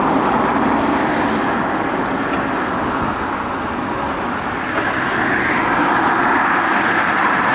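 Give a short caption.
Diesel engine of a tracked excavator working under load.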